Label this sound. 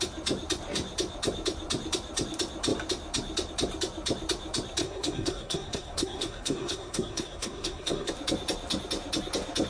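model steam engine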